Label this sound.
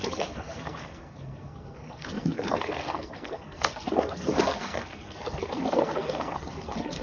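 kayak paddle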